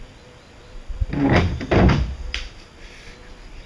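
A cluster of dull knocks and scraping, loudest about two seconds in, followed by one sharp click: a person bumping and moving against a boat's hull frame.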